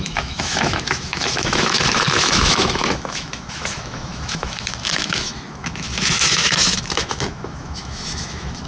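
Clear plastic bag crinkling and rustling as a motorcycle exhaust muffler is slid out of it, in two bouts, with a few light knocks and clicks in between.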